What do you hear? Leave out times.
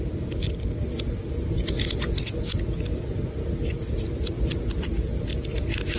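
Small LEGO plastic pieces being pulled apart from a micro-scale ship model and set down on a wooden table: scattered faint clicks and rattles.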